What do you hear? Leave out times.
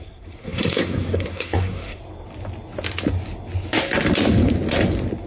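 Crumbly pressed Comet cleanser powder squeezed and crushed by hand.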